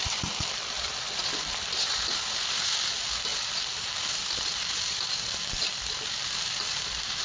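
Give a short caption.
Pork and vegetables sizzling in hot oil in a wok while a metal slotted spatula stirs and scrapes them, with small clicks of the spatula on the pan.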